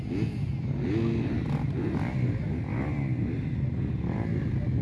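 Several motocross bikes running at the start line, idling with repeated overlapping throttle blips that rise and fall in pitch as the riders warm their engines before the start.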